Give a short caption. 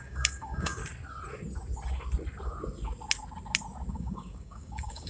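Outdoor pond-side ambience: birds chirping now and then over a steady low rumble and a thin, steady high-pitched tone.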